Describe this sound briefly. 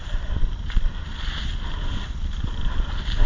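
Uneven low rumble of wind and handling noise on the camera's microphone as it is moved about, with a few irregular rustles and scuffs.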